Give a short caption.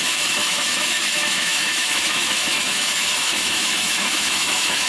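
Horizontal band sawmill sawing lengthwise through a log, a steady high hiss of the band blade cutting the wood.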